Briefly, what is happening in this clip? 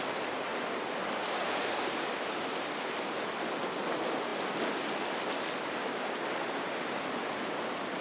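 Ocean waves and surf breaking at an inlet: a steady wash of water noise that swells louder several times as waves come through.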